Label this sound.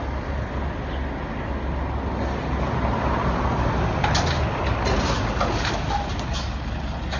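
traffic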